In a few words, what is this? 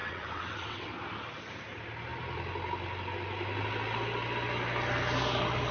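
backhoe loader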